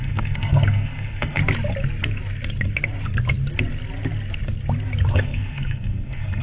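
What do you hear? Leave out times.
Flowing stream water heard muffled through a submerged camera: a steady low rumble.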